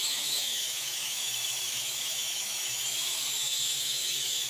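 HR SH5W toy quadcopter's four small electric motors and propellers spinning at high speed: a high-pitched whine that rises as they spin up, holds steady, then cuts off about four and a half seconds in.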